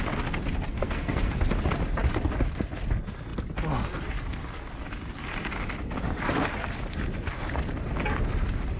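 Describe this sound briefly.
Wind buffeting a helmet-mounted camera's microphone while a full-suspension mountain bike runs down a rough dirt trail at speed, its tyres rumbling over the ground with frequent rattling knocks over rocks and roots.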